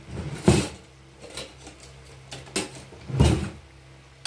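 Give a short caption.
A metal fork and ladle clinking and scraping against a steel pot of frying ghee: about five bursts of knocks.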